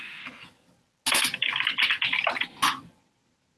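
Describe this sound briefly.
Typing on a computer keyboard: two quick runs of keystrokes.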